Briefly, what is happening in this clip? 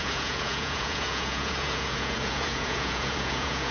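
Jeep Wrangler engine running as it drives through shallow water, with a rushing hiss of tyres and water.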